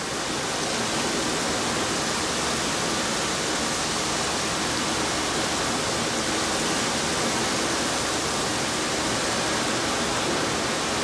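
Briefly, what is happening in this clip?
Hurricane wind with driving rain.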